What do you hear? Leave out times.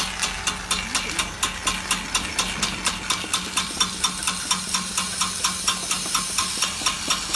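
Small electric-motor-driven puffed-snack extruder running while extruding corn puffs.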